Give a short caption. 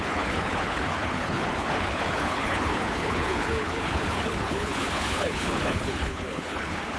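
Storm surf breaking and churning over rocks, a steady wash of noise, with strong wind buffeting the microphone.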